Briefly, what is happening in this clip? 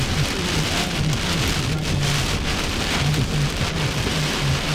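Heavy rain coming down steadily, with a low broken hum underneath.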